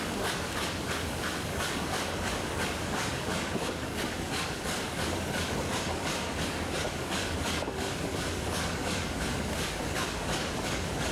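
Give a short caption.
Steam-hauled heritage train running steadily, with wheels clacking in a regular rhythm over the rails and steam hissing.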